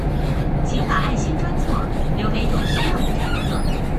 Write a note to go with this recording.
from Qufu Road station to Dashijie station, Binaural recording, Zoom H6+ Soundman OKM II